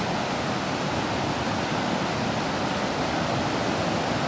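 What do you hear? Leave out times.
River rapids rushing steadily over rocks.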